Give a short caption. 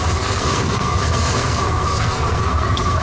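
Heaters running steadily inside the ice-fishing shelter: a constant low rumble with a thin, unchanging whine over it.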